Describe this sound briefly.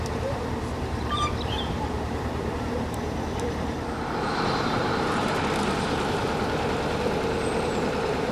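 A narrowboat's engine running steadily with a low hum as the boat moves off from its mooring.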